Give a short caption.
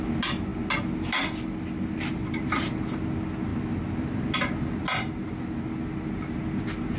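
Steel bicycle fork tubes knocking and clinking against a steel workbench plate as the fork is handled and laid down: about eight sharp metallic knocks at uneven intervals.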